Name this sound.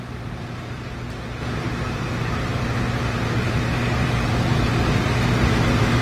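air conditioner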